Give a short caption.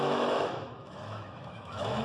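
Monster truck engine revving hard in repeated surges, its pitch climbing and falling again and again.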